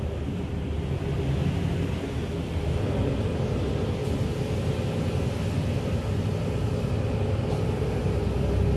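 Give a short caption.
Passenger-cabin noise of a moving city bus on a wet road: a steady low running rumble with a constant hum and the hiss of tyres on wet asphalt.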